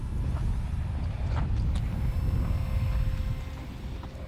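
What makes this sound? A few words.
outdoor rumble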